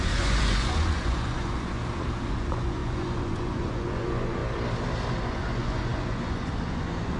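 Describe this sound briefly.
Road traffic: a steady low rumble.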